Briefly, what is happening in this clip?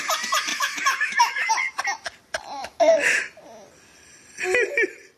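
Eight-month-old baby laughing hard in repeated belly-laugh bouts.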